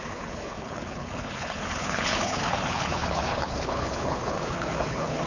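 Vehicles driving on a wet gravel road: a car goes by, then a UAZ off-road jeep approaches, its engine and tyre noise on the wet stones getting louder about one and a half seconds in.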